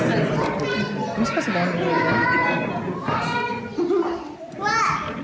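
A group of kazoos buzzing together in a loose, uneven chorus, with a rising pitch glide about four and a half seconds in. Voices from the audience come through underneath.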